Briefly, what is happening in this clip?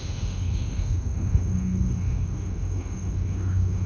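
Outdoor ambience: a steady high-pitched insect drone, with faint scattered bird calls over a low rumble.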